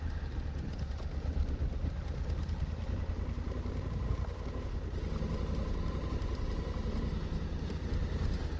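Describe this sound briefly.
Honda Africa Twin's 998 cc parallel-twin engine running while the motorcycle is ridden.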